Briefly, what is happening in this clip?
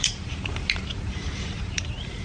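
Plastic tire levers clicking and snapping against each other as they are handled, over a low steady hum.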